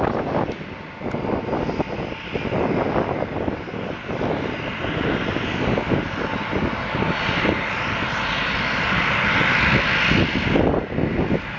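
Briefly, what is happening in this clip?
Boeing 737-700 airliner's CFM56 jet engines rushing as it lands.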